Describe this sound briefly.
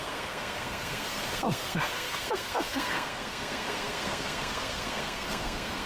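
Waterfall rushing steadily over rocks.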